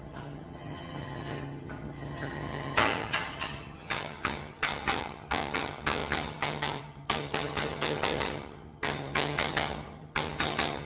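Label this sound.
hammer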